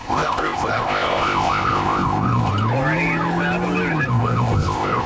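Police car siren in its fast yelp, sweeping up and down about three to four times a second, over a low steady drone that rises in pitch about two and a half seconds in and drops back.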